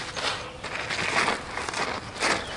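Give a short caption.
Gritty scraping and crunching of crushed stone and dry Quikrete concrete mix being shovelled and worked by hand around concrete landscape edging blocks.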